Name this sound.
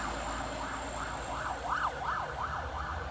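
bus engine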